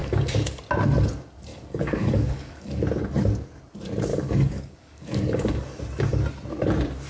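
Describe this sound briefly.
Wooden spatula stirring a thick chana dal and meat curry in an earthenware handi.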